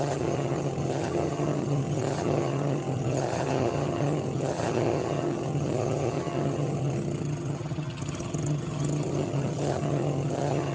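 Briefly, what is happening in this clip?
Yamaha Jupiter's air-cooled four-stroke single-cylinder engine revving repeatedly through a rebuilt chrome silencer with a short internal baffle, the pitch climbing and falling with each throttle blip.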